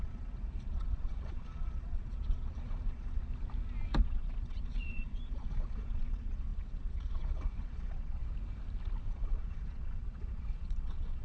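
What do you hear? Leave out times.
Kayak under way: paddle strokes and water splashing and lapping against the hull, over a steady low rumble.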